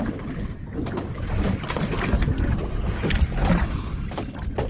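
Wind buffeting the microphone on an open boat at sea, a gusting low rumble, with water slapping at the hull and a few small knocks.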